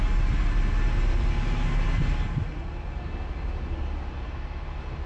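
Low outdoor rumble of traffic, strongest in the bass, with two soft knocks a little after one and a half seconds in; the rumble then drops to a lower level.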